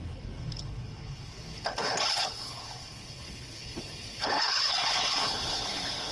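Car engine being started with the starter motor: a short crank about one and a half seconds in, then a second, louder crank about four and a half seconds in that catches and settles into a steady idle. The battery now cranks the engine after being revived by replacing its battery water.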